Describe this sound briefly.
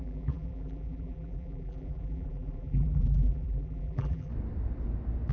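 Basketball bouncing on a concrete court.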